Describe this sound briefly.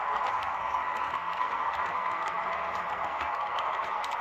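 Model train of a class 218 diesel locomotive and passenger coaches rolling along the track: a steady rattling run of wheels and motor with many small clicks, slowly fading as it moves away.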